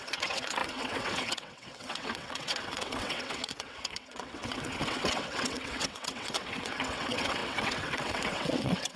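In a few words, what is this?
mountain bike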